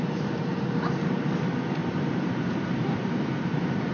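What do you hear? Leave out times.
Steady cabin noise inside a Boeing 737-800 on its landing approach: the CFM56 turbofan engines and the airflow make a constant low rumble with a faint, even hum above it.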